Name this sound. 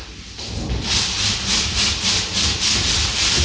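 paint roller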